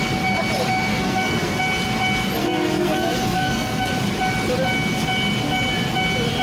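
Steady hum and low rumble of a train standing still or creeping slowly, with a constant whine that holds one pitch throughout.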